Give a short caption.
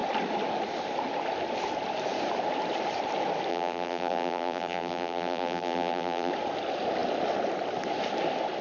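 Fast river current rushing and gurgling steadily close to the microphone, with a few faint ticks.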